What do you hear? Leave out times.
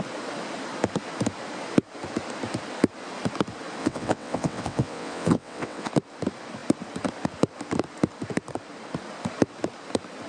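Mountain stream rushing over stones: a steady hiss of water with a dense, irregular run of sharp splashes and drips.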